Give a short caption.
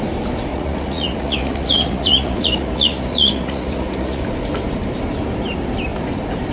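A duckling peeping.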